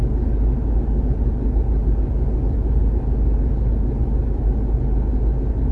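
Steady low rumble of a moving road vehicle, its engine and tyres on the road, with no change through the stretch.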